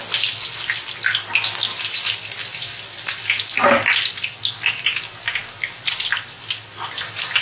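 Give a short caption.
Besan-coated mutton chops deep-frying in hot oil in a wok, a steady crackling sizzle.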